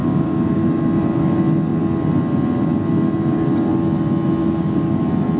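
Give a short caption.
Airliner's jet engines at takeoff thrust, heard from inside the cabin.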